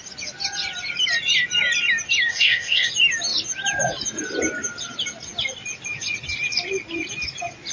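Several birds chirping and singing faintly, with a quick run of repeated falling notes about one and a half seconds in and a held whistled note later on.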